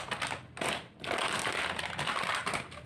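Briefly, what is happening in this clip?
A plastic spoon scooping instant coffee granules out of a glass jar and tipping them into a ceramic mug, with irregular scraping and rustling of the granules. Several short clinks against the mug ring briefly.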